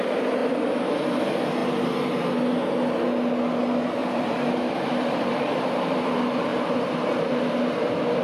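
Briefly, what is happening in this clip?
Steady hum and whine of standing electric trains' cooling fans and onboard equipment.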